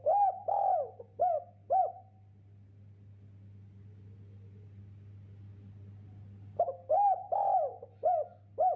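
Spotted dove cooing: two phrases of about five rounded coos each, one right at the start and another about six and a half seconds in.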